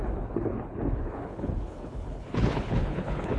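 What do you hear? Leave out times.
Thunderstorm: a steady hiss of rain under deep rolling thunder, with several sharper cracks and swells that come and go through it.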